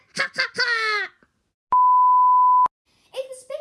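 A single steady bleep tone, about a second long, starting about two seconds in and stopping abruptly. It is the loudest sound here, an edited-in censor-style bleep, with a child's speech before and after it.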